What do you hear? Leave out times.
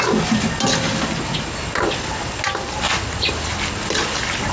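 A metal utensil scraping and clicking against a wok as pieces of black eel are stirred in a sizzling sauce.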